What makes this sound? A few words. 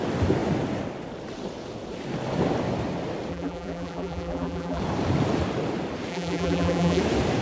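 ocean waves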